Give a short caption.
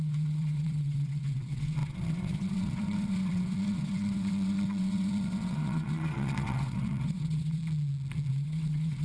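Honda Civic race car's engine running hard, heard from inside the cabin; the engine note holds, climbs and drops several times with the throttle and gear changes.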